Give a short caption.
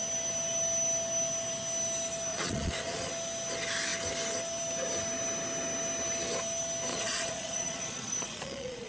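Vacuum cleaner motor running with a steady whine and airflow noise, with a few knocks from the parts being handled.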